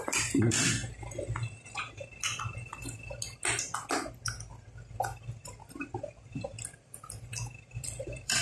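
Mouth sounds of eating: irregular wet smacks, sucks and chewing as soft goat leg meat is bitten and sucked off the bone and fingers are licked.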